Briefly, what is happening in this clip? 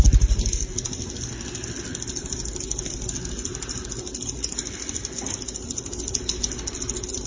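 Harbor Breeze Classic ceiling fan running unmounted on a workbench, its motor giving a steady low hum with light rattling clicks.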